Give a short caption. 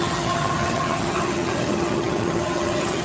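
Canister vacuum cleaner cleaning a car's interior.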